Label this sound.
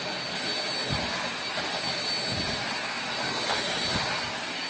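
vacuum cleaner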